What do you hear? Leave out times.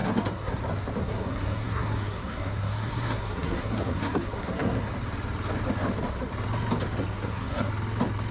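AKT TTR 200 trail motorcycle's 197 cc engine running steadily while being ridden over a rough dirt track, with frequent knocks and rattles from the bike over the rough ground.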